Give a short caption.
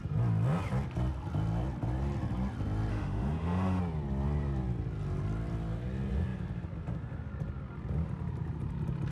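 Trials motorcycle engine blipped over and over, its revs rising and falling in short bursts.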